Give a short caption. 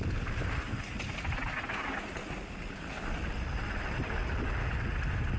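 Wind buffeting the microphone on a fast mountain-bike descent, over the hiss and crunch of tyres on a dirt and gravel trail and knocks and rattles as the bike runs over bumps.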